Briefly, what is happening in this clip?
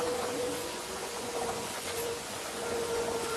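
Pen tracing around paper pattern pieces on the suede back of leather: faint scratching and rubbing, with a few light clicks and taps as the pieces are moved.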